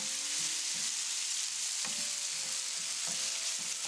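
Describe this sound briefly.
Chicken breast pieces and sliced onion sizzling in hot oil in a nonstick frying pan: a steady high hiss, with a wooden spoon stirring and scraping the pan in many short knocks.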